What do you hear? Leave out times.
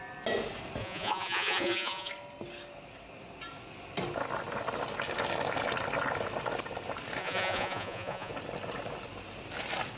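Dark soy-based liquid bubbling and simmering in an aluminium pot, with a wooden spoon stirring through green chili peppers and garlic cloves.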